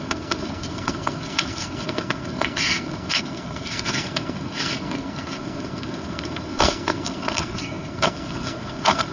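Rustling and small knocks of gear being handled, then four sharp metallic clicks in the last three seconds as a steel folding shovel is unfolded and its hinge locked into place.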